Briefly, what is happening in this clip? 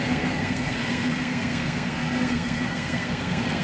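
Double-stack intermodal freight cars rolling past close by: a steady loud rumble and rattle of steel wheels on the rails, with a faint high wheel squeal that comes and goes.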